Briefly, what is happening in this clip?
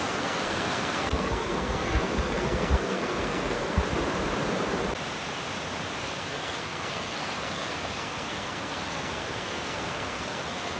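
Mountain stream rushing over boulders, a steady wash of water.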